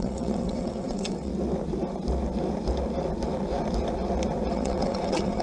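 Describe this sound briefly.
Road bicycle ridden hard at speed: steady wind and tyre rumble that swells a little as it accelerates, with a couple of clicks.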